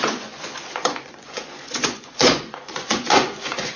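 Cardboard shipping box being pried and torn open without a knife, with several sharp ripping and tearing sounds of cardboard and packing tape, the loudest about two and a half and three and a half seconds in.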